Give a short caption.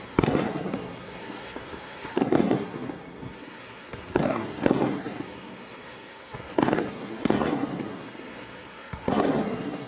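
Aerial firework shells bursting.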